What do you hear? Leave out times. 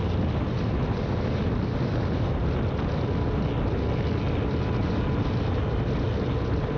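A vehicle travelling at highway speed: a steady rush of wind across the microphone over the engine's drone, whose pitch drifts slowly up and down.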